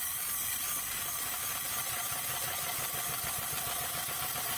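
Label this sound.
sewing machine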